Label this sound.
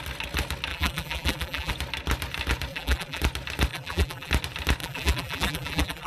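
speed bag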